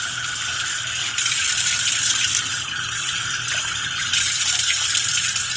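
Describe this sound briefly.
Water running steadily from a tap, an even rushing noise with a faint low hum beneath it.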